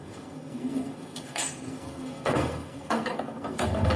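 Metal kitchenware being handled: a series of separate clinks and knocks of pots and utensils, starting about a third of the way in, a couple of them with a heavier thud.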